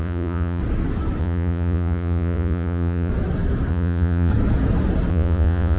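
Low, steady rumble of a Montreal Metro train, growing louder about five seconds in.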